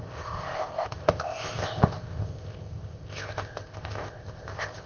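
A magazine being handled and its pages turned: light paper rustling with scattered soft clicks and taps, over a steady low hum.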